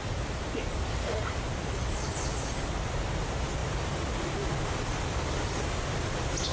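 Steady rushing outdoor background noise, with a few faint, short, high chirps about two seconds in and again near the end.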